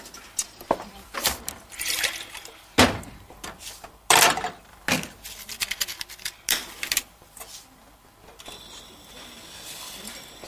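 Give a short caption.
Scattered knocks and clunks from a door, footsteps and a metal saucepan handled on a gas stove.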